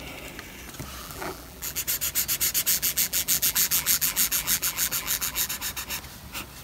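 Black marker scrubbing on sketchbook paper in rapid, even back-and-forth strokes, filling in a solid black area; the scratching starts about two seconds in and stops about a second before the end.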